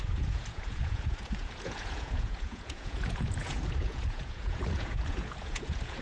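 Wind buffeting the microphone in gusts over the wash of water around a small boat, with a couple of short sharp clicks in the second half.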